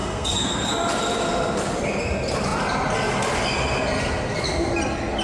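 Doubles match play on an indoor court: a series of sharp hits and thuds from the rally, with voices in the background.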